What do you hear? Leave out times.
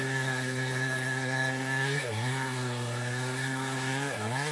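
Chinese-made two-stroke chainsaw cutting mahogany wood. The engine speed drops sharply and climbs back up several times.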